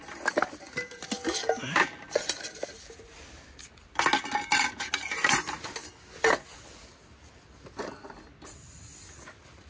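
Metal camp cookware clanking and clinking as it is handled. Irregular sharp knocks come in clusters, the loudest a little over six seconds in, and the handling turns faint for the last few seconds.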